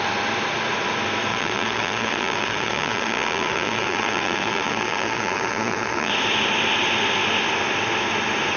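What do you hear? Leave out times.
Loud, steady machine whir with a constant whine running through it, the sound of a running motor.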